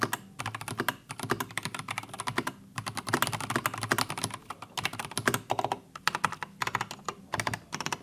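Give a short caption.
Typing on a Mikit MK72 mechanical keyboard with TTC Gold Brown Pro tactile switches and ABS keycaps: a fast, steady run of keystroke clacks.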